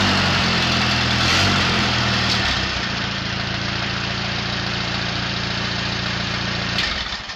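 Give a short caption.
Massey Harris Pacer tractor engine running steadily.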